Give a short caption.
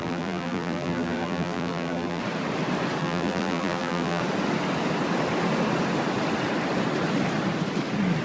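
Muddy floodwater from Fourmile Creek rushing in a steady churn across a washed-out asphalt road.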